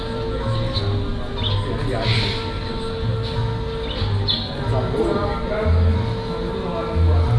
馬祖村, Nangan Township - Small village streets
Small village streets, Small village mall, Birds singing
福建省 (Fujian), Mainland - Taiwan Border, 15 October, 09:07